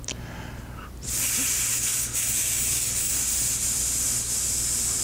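A faint, steady high hiss sets in about a second in and lasts about five seconds, after a single soft click near the start.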